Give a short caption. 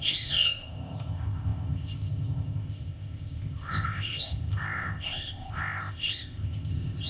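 Indian ringneck and Alexandrine parakeets calling.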